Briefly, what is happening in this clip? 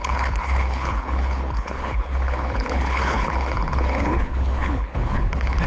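Rustling of grass and undergrowth over a low steady rumble as a player moves through the brush.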